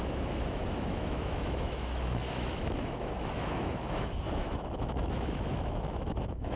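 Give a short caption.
Loud, steady wind noise buffeting the microphone at the open door of a jump plane.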